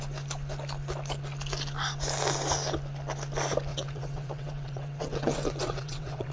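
A person chewing a mouthful of spicy sweet roast rib close to the microphone: wet mouth clicks and smacks, with a longer breathy stretch about two seconds in.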